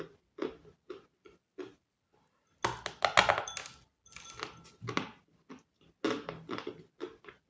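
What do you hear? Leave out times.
A person biting chunks off a block of medium-hard Volokonovka natural chalk and chewing it, with a muffled, soft crunch.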